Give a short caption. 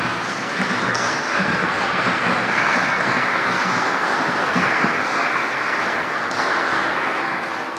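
Audience applause.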